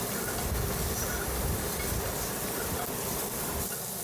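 Cubed potatoes, bottle gourd and green chillies frying in a little oil in a non-stick pan, a steady sizzle, with soft scraping as a spatula stirs them.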